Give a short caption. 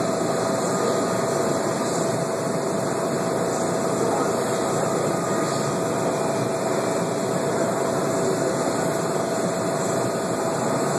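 Steady mechanical hum and hiss with one constant mid-pitched tone, unchanging throughout.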